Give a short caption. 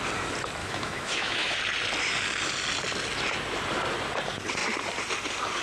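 Water spraying from a garden hose.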